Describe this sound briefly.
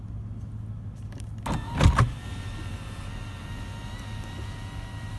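Power sunroof of a 2000 Toyota 4Runner opening: a couple of knocks.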